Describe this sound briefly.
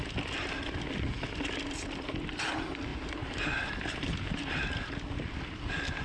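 Mountain bike riding fast along a dirt singletrack: wind buffeting the camera microphone over the rumble of knobby tyres on the trail, with the bike rattling and clicking over small bumps.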